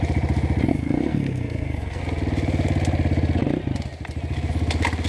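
Honda CRF 230F's single-cylinder four-stroke engine running under changing throttle on a dirt trail. The engine note shifts about half a second in, drops off briefly about three and a half seconds in and picks up again, with a few sharp clicks near the end.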